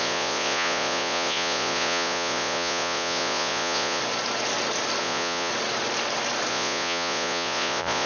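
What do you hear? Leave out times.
Chicken frying in hot Crisco shortening in a cast iron skillet: a steady sizzle with no letup.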